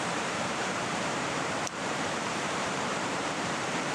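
Steady rush of a river flowing close by, with a brief click about two seconds in.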